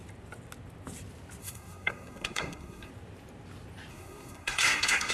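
Scattered light metallic clicks, then a short cluster of louder metal clanks near the end, from the rear driveshaft's U-joint being pried off the differential pinion yoke and lowered away.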